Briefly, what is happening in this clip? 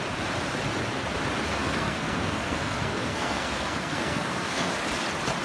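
Sea waves washing over and breaking on a rocky shore: a steady surf hiss that swells gently.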